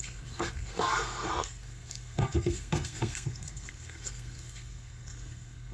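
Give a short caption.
Brisket being cut into, making juicy noises: a string of short, wet squelches and clicks.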